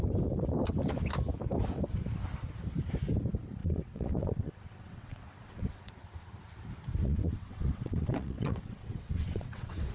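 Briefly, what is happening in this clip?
Rear seat backs of a 2010 Toyota Yaris hatchback being folded and moved by hand.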